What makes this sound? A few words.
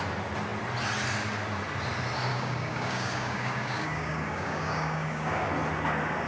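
RC car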